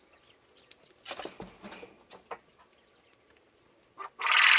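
Male Japanese quail crowing near the end: a short note, then a loud, harsh call of about half a second. Earlier, about a second in, a cluster of soft scuffles from the birds on the litter.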